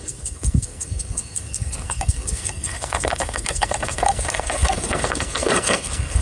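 Thin plastic nursery pot crackling as it is squeezed and a lobelia root ball is worked out of it, a dense run of crackles from about two and a half seconds in. Before that, a few soft thumps of hands pressing potting soil.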